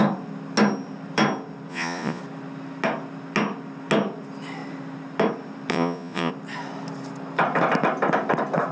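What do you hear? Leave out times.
A hand hammer repeatedly striking a steel pin on a lowboy trailer's neck, driving it into place.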